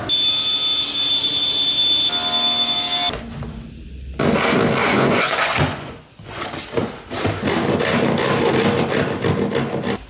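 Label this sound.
hand tool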